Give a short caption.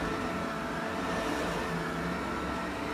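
Shark Rotator Powered Lift-Away upright vacuum (NV751) running on a rug, its motor pitch wavering slightly with each push and pull of the strokes.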